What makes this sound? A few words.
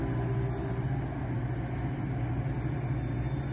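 diesel locomotive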